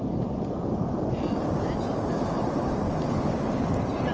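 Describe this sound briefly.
Wind buffeting the camera's microphone, a steady low rumble.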